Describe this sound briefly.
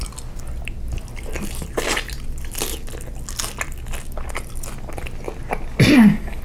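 Close-miked eating sounds of birria tacos dipped in consommé: biting and chewing, a steady string of small wet clicks and crunches.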